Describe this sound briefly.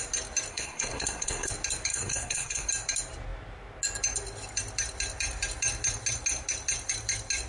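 A stirring rod clinking against the inside of a small glass beaker as a solution is stirred.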